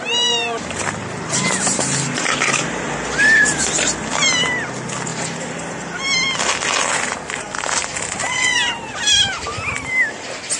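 Kittens meowing: many short, high-pitched mews at varying pitch, with scattered sharp clicks between them.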